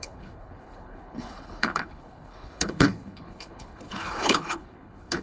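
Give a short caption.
Engine-bay covers being worked loose and lifted by hand: irregular sharp clicks and knocks.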